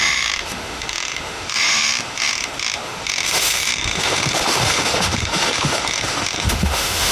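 Fishing reel ratcheting in quick spurts broken by short pauses, then running on more steadily and fading out near the end.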